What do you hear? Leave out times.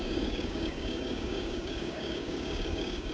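Steady whine and rumble of a scale RC crawler truck's electric motor and gearbox, picked up by the camera mounted on the truck as it drives over grass.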